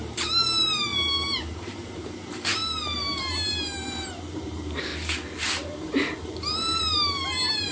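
Kittens meowing in four bouts of high-pitched meows that fall in pitch, often two calling at once. A short knock comes about five and a half seconds in.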